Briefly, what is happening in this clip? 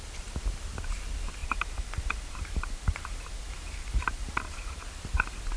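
Handling noise from a hand-held camera: rubbing, small clicks and knocks over a steady low rumble, with a few short high chirping notes scattered through.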